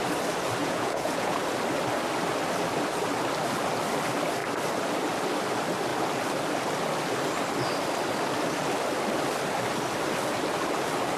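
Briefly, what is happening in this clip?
Shallow rocky stream running over stones: a steady rush of water.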